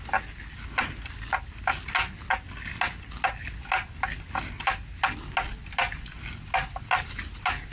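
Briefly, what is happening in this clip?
Water buffalo tearing and cropping plants as it grazes.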